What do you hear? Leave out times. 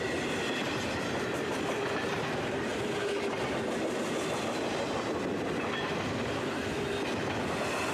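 Double-stack intermodal freight train of container well cars passing close by, with a loud, steady rumble of steel wheels on rail and clatter over the rail joints.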